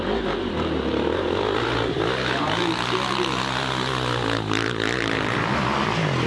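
Motocross bike engine running at high revs under load on a steep hill climb, its pitch rising and falling with the throttle. It is loudest just before it cuts off near the end.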